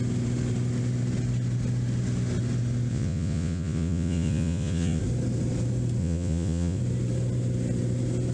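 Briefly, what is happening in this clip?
Cessna 172's piston engine and propeller running at takeoff power during the takeoff roll and climb-out, heard from inside the cabin as a steady drone.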